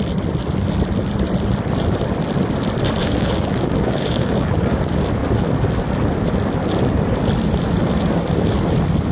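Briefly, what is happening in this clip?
Rushing wind and tyre noise from a bicycle descending a paved road, growing louder as it picks up speed.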